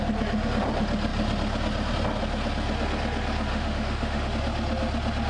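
Small narrow-gauge diesel locomotive engine idling with a steady, regular low throb.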